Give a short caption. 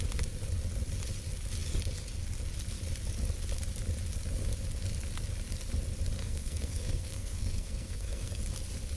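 Wood fire burning in a fireplace: a steady hiss and low rumble with scattered sharp crackles and pops.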